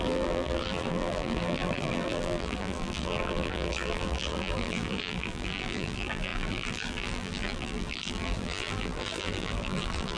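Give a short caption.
Close-up chewing and mouth sounds of people eating rice, hotdog and egg by hand: wet chewing with many sharp clicks and smacks scattered throughout.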